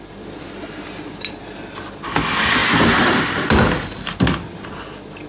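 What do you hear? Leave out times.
Brine and salted pike roe poured through a cheesecloth-lined strainer, with liquid running and dripping into the bowl beneath.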